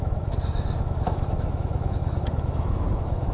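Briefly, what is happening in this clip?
V-twin chopper motorcycle being ridden along at a steady pace, its engine running evenly under way.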